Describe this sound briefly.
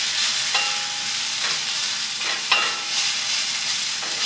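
Sliced red onions sizzling in coconut oil in a pan while a wooden spatula stirs them, with scattered scrapes and light knocks of the spatula against the pan.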